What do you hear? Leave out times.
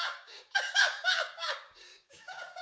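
Men laughing in repeated bursts.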